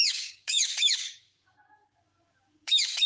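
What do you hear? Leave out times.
Ringneck parakeet screeching.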